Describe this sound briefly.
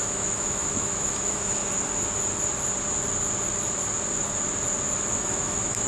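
Crickets chirping in a steady high-pitched chorus.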